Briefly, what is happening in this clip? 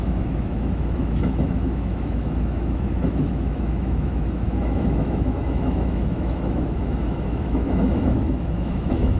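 JR Central 313 series electric train running along the track, heard from the driver's cab: a steady rumble of wheels on rail with a few sharp clicks.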